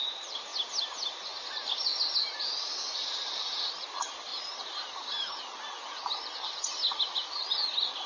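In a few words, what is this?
bird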